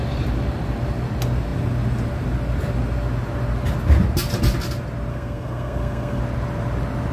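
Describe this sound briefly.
Coca-Cola bottle vending machine humming steadily.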